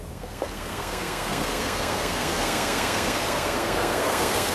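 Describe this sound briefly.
Small waves breaking and washing up a sandy beach, in two surges.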